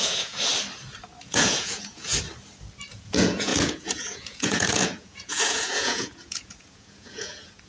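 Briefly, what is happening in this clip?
Cockatiel held in the hand making scattered clicks and short bursts of chatter.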